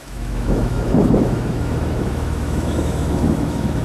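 Rainstorm: steady heavy rain with a low thunder rumble that builds in and swells loudest about a second in.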